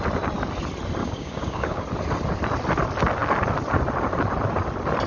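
Wind buffeting the microphone over waves splashing and sloshing against the hull of a small fishing boat in a rough sea, a steady rushing noise with a low rumble beneath.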